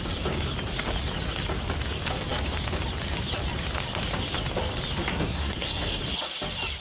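Wood fire burning with frequent small crackles and pops, over a steady high chirping in the background.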